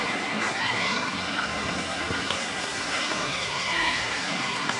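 Emergency vehicle siren wailing, one slow rise in pitch then a slow fall, over steady street traffic noise.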